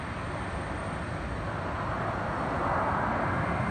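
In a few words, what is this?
jet engine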